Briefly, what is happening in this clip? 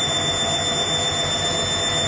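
Hoover front-loading washing machine spinning at a steady speed, with a high, steady motor whine over a rushing drum noise. The drum is full of detergent foam, so this spin is running under the machine's suds-lock for excess suds.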